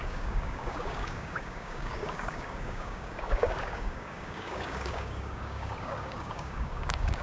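Shallow water swishing and lapping around the legs of a wader, a steady low rush with a few faint clicks.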